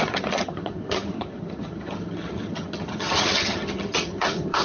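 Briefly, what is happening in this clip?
Newspaper being folded up and crumpled by hand, a dry rustling with crackles.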